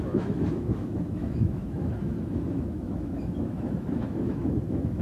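Freight train of tank cars rolling past: a steady rumble of steel wheels on the rails, with a few light clicks from the wheels over the rail joints.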